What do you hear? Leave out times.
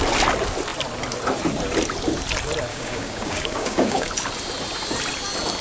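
Oars dipping and water splashing around a hand-rowed boat on a river, with irregular splashes and knocks from the strokes.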